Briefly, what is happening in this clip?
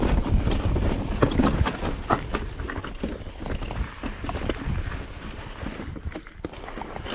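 Wind buffeting the microphone as a mountain bike rides downhill over rough ground, with many short knocks and rattles from the bike over rocks.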